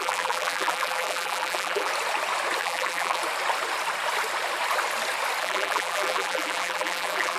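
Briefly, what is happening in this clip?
Small brook babbling and splashing steadily over stones.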